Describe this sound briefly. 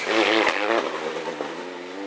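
A rally car's engine fading quickly as the car speeds away.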